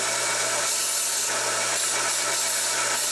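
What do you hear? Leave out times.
Homemade 2x48-inch belt sander running with a steady motor hum, while a steel bar is ground against the moving abrasive belt to deburr it, a continuous rasping hiss that swells and eases as the bar is pressed and moved.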